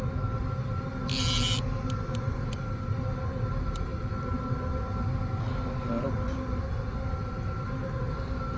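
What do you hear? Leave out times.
Steady low rumble of wind and sea water on a kayak-mounted camera microphone, under a faint steady hum. Five short hissing bursts cut through it.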